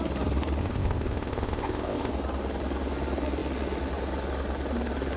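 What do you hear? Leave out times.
Helicopter hovering close by, its rotor and engine running steadily and loud.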